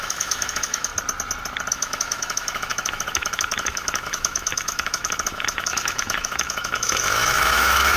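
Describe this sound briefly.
Paramotor engine idling with a fast, even pulse.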